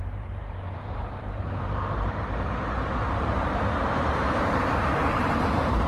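A car driving along the road, its tyre and engine noise building steadily as it approaches and loudest near the end as it passes close by.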